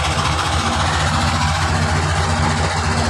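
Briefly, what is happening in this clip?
A stationary Petter diesel engine running steadily at an even speed, its low, even engine note unbroken throughout.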